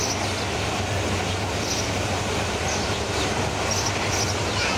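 Diesel locomotive engine running with a steady low drone, with faint light clanks now and then.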